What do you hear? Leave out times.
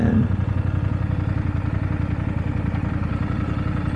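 BMW F 750 GS motorcycle's parallel-twin engine running steadily with an even low hum, with no revving.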